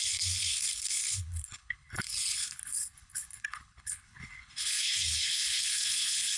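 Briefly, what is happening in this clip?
Small resin diamond-painting drills pouring and rattling in a plastic tray.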